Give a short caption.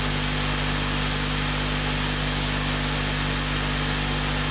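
Steady, unchanging hiss with a low hum underneath and no distinct events: background room and recording noise.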